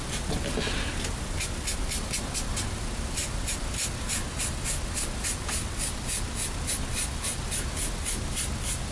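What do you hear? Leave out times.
Paintbrush dry-brushing gray paint over a brick strip textured with hot glue.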